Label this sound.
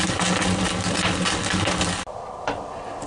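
gas burner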